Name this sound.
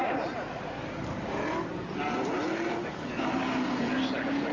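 race car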